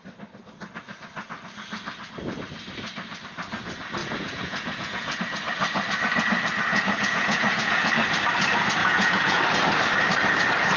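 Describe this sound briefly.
Steam-hauled passenger train passing, its wheels clicking rapidly over the rail joints.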